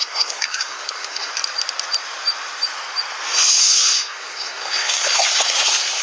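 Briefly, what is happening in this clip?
A hooked sea bass splashing and thrashing at the water's surface in repeated irregular bursts as it is reeled in on a spinning rod, with a faint rapid ticking underneath.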